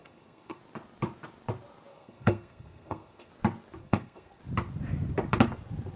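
A ball being kicked in keep-ups on a stone patio: a run of about nine sharp knocks, a fraction of a second apart at first and then further apart. About five seconds in comes a louder cluster of knocks with a low rumble.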